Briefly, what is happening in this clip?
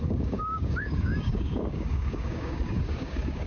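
Wind buffeting the handheld camera's microphone: a loud, steady low rumble.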